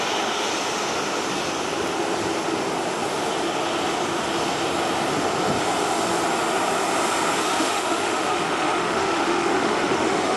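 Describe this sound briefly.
Ryanair Boeing 737's jet engines running at high power.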